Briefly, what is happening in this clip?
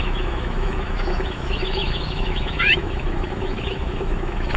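A few short, high songbird chirps, scattered and faint.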